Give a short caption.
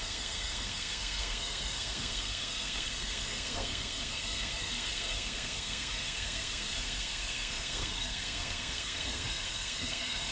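Inside the cab of New Zealand Railways Ja-class 4-8-2 steam locomotive 1260 on the move: a steady rumble of the running locomotive with a constant steam hiss.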